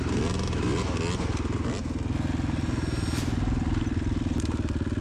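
Dirt bike engine running at a steady speed, its exhaust pulsing evenly.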